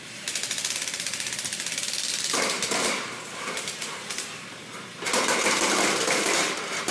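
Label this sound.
fabric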